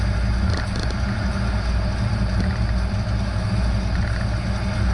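Steady road and wind noise of a car cruising at highway speed, about 73 mph, heard from inside the cabin, with a deep, even rumble from the tyres on the pavement.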